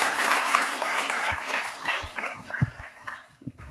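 Audience applauding, dying away about three seconds in, with a few low thumps near the end.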